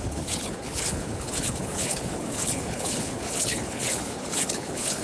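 Wind buffeting the microphone, a steady low rumble, with a run of short scraping sounds, two or three a second, over it.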